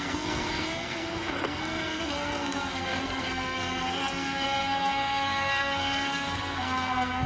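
Radio-controlled speedboat's motor running at speed with a steady whine, its pitch shifting slightly as the boat turns, over the hiss of the hull spraying water.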